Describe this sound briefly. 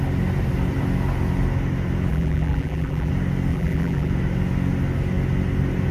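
Class 166 diesel multiple unit heard from on board: steady rumble of its underfloor diesel engine while the train runs.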